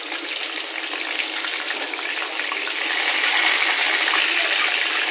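Chicken pieces deep-frying in hot oil in a wok: a steady sizzle that grows a little louder about two and a half seconds in.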